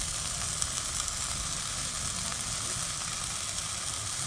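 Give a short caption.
Food sizzling as it fries, a steady hiss full of fine crackling.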